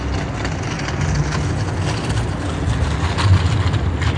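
Low, steady rumble of outdoor city background noise, like distant traffic, with a few faint clicks.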